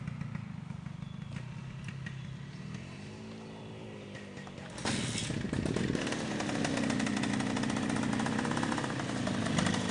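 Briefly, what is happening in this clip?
Vintage trials motorcycle engines revving up and down as the riders work the throttle, the pitch rising and falling again and again.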